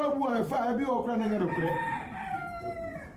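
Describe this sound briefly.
A man chanting in loud, drawn-out calls: a first call falling in pitch.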